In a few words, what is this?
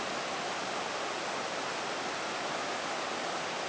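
river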